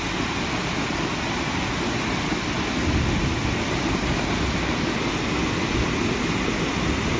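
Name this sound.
floodwater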